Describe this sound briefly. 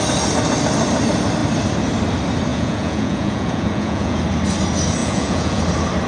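BNSF diesel locomotive leading an intermodal freight train, its engine rumble building as it approaches.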